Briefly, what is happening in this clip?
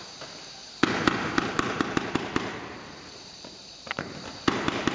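Bright Star Battleship 145-shot fireworks barrage cake firing.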